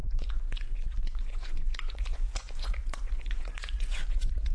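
A puppy licking food off a ceramic plate close to the microphone: wet, irregular licking and smacking, with many quick clicks of tongue and teeth against the plate.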